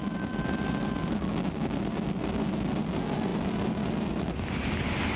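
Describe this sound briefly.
Mascletà firecracker barrage going off in a dense, continuous rumble of blasts.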